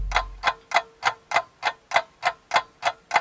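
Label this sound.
clock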